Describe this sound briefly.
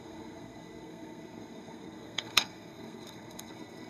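Steady electrical hum with a faint high whine, broken by a few sharp clicks and taps from small parts and tools being handled on a wooden workbench.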